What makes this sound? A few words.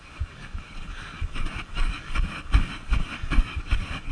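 footsteps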